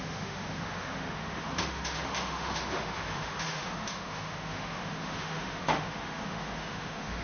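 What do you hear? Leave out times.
Komatsu PC78US mini excavator's diesel engine running steadily under hydraulic load as it swings and dumps soil into a dump truck, with a few sharp knocks and clanks of the bucket and falling rubble.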